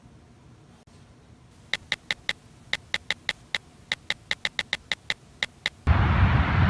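iPhone keyboard clicks as a message is typed: about twenty quick ticks, irregularly spaced like typing, starting about one and a half seconds in. Near the end a steady low outdoor noise cuts in abruptly and is louder than the clicks.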